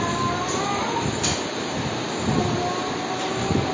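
Steady rumbling background noise with faint held tones, and a short click about one and a half seconds in.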